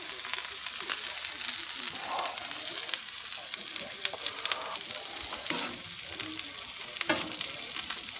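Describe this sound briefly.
Raw ground-beef burger patty and potato bites frying on a hot flat-top griddle: a steady high sizzle with scattered crackles and pops.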